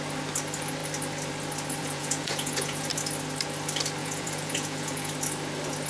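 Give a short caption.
Small aquarium filter running.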